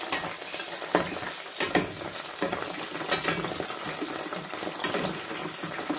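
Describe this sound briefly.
Cauliflower florets deep-frying in hot oil in a stainless steel kadai: a steady sizzle dotted with frequent crackles and pops.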